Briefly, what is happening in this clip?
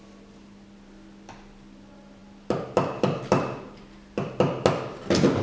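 Steel chisel chipping a plaster waste mold off a cast portrait head. After a quiet start there is a quick run of about a dozen sharp knocks.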